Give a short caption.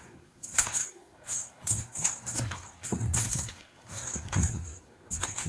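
A kitten scrabbling and pouncing on a wooden floor while tugging a string toy caught on a chair leg: irregular clusters of quick clicks and taps.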